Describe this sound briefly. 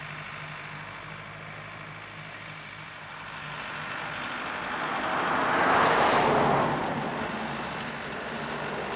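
Renault Ceres tractor's diesel engine running while it pulls a topper through rushes. The sound swells louder and fades several times as the tractor works across the field.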